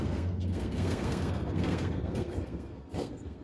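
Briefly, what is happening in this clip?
Vintage tram running on its rails, heard from inside the car.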